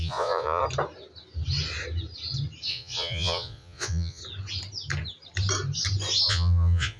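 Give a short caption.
Domestic chickens clucking again and again, with close eating noises: chewing and short clicks of a spoon against a plate.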